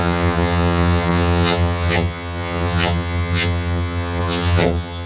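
Wind buffeting the microphone high on open scaffolding, a steady low rumble, with about six sharp knocks spread through it.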